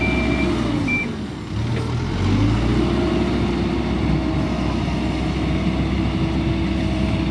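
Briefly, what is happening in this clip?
Hidromek 102B Alpha A5 backhoe loader's diesel engine running under load, its pitch rising and falling as it works.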